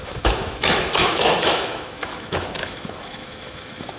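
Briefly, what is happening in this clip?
Footsteps on stone paving.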